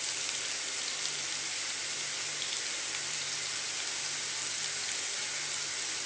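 Raw beef patties sizzling in a thin layer of oil in a nonstick frying pan over a low flame: a steady, even hiss with faint crackles.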